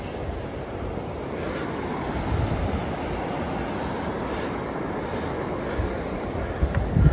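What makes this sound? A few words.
wind noise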